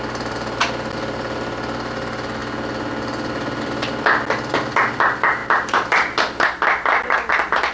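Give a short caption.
Steady low hum with two faint clicks.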